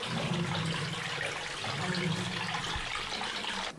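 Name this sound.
rushing noise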